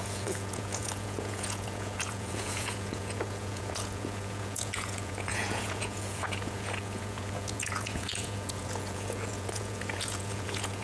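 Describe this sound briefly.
Close-up chewing and biting of steamed chicken momos and chow mein noodles, with frequent sharp wet mouth clicks and smacks. A steady low hum runs underneath.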